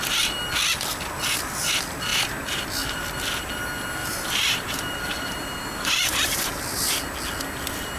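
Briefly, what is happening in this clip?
Small electric RC rock crawler (WLToys 18428) driving in short throttle bursts: its motor and gearbox whine up and cut out again and again.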